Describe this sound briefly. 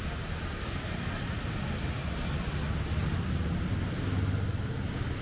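City street traffic.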